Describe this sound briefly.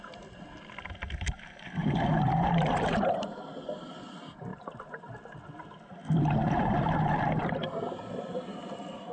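Scuba diver breathing through a regulator underwater.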